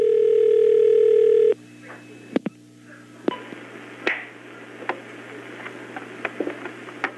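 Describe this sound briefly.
Telephone call ringing through.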